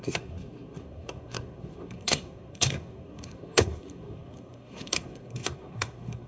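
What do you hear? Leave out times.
Nikon EM 35mm SLR being fired and wound on over and over.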